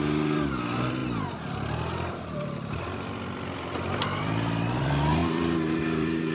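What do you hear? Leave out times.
John Deere 5610 tractor's diesel engine working under load while pulling a disc plough through soil.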